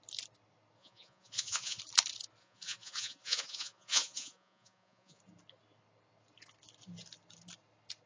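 Clear plastic stamp packaging crinkling and rustling in irregular bursts as a clear stamp sheet is pulled out of its sleeve and handled, busiest in the first half and thinning to a few light ticks later.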